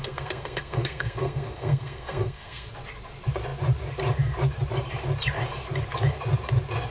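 Fine-tipped pen scratching on paper close to the microphone in many short, quick strokes, with a brief lull about two and a half seconds in.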